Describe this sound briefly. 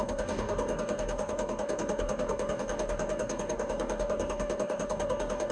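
EUI/EUP cam box on a common rail injector test bench, running at about 600 rpm and driving the unit injector through a fuel-delivery test step. It makes a steady, fast mechanical clatter over a constant tone.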